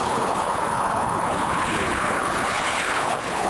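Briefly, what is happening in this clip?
Steady motor-vehicle drone as a race-convoy team car with bicycles on its roof passes along the road.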